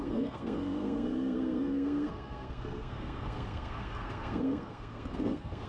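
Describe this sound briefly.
Husqvarna TE300 fuel-injected two-stroke single-cylinder dirt bike engine under way on a trail, its pitch rising and falling with the throttle.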